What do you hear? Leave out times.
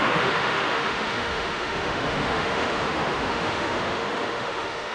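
Ocean waves breaking and washing up the shore.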